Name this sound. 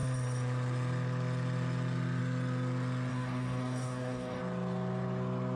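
truck engine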